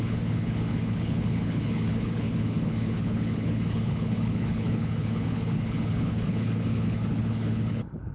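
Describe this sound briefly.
Drone's motors and propellers humming steadily with a low buzzing tone.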